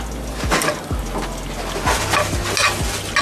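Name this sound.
fork on plate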